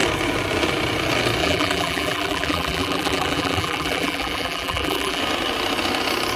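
Electric motor and gearbox of a plastic RC toy garbage truck whirring steadily as it drives.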